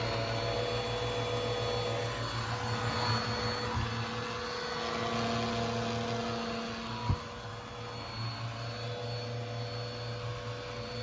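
Upright bagless vacuum cleaner switched on, its motor spinning up to a steady whine over a broad rush of suction, now running after a clog was cleared. A sharp knock comes near the end.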